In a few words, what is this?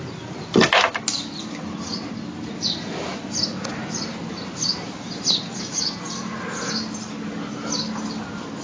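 bird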